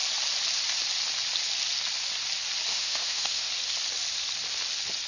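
Meat frying in oil in a glazed clay pan over a wood fire, a steady sizzle, with a few faint clicks.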